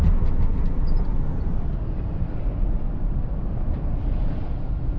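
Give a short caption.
Van being driven, heard from inside the cab: a steady low rumble of engine and road noise.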